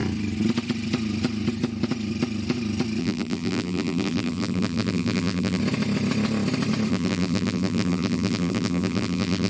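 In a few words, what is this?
motorcycle engine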